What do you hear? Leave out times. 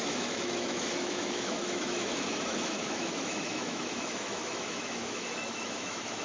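Diesel engines of large Claas tractors running steadily as they drive across a stage, a continuous rumble with a faint drifting engine note.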